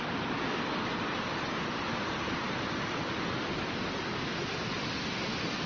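Steady rush of a fast mountain river running over rocks in white water.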